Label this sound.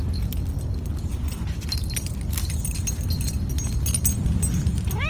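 cat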